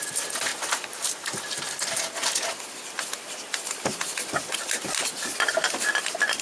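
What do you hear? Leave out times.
Irregular clicks, knocks and scrapes as a knife with a hollow plastic handle is handled and fitted onto a wooden shaft.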